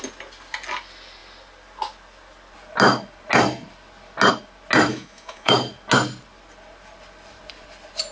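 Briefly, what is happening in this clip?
A handheld rotary tool's cut-off wheel cuts a steel pin, throwing sparks.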